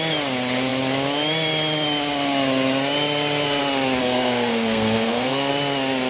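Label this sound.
chainsaw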